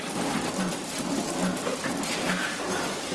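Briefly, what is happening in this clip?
Packing machine running at speed.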